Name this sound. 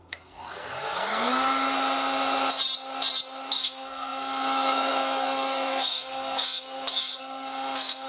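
rotary grinder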